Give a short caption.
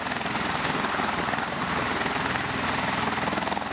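MV-22 Osprey tiltrotor hovering low, its proprotors and turboshaft engines making a steady, loud drone.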